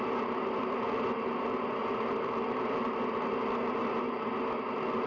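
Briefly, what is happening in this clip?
Bathroom exhaust fan running steadily: an even, unchanging whir of moving air with a steady hum in it.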